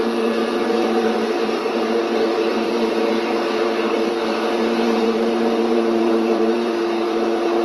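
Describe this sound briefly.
Scale turbine sound from an RC Little Bird (MD 500-type) helicopter model's onboard sound system, running steadily as a hum of several held tones over a hiss while its tail rotor spins.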